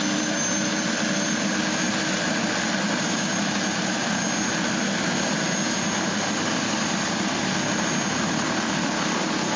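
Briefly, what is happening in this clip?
Airbus AS350 AStar helicopter starting up.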